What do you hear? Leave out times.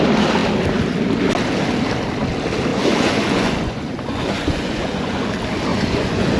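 Water rushing and splashing along a sailing yacht's hull while under way at sea, with wind buffeting the microphone.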